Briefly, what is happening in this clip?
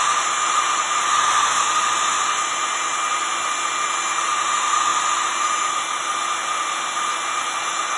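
Handheld hair dryer running steadily, a rush of air with a high motor whine.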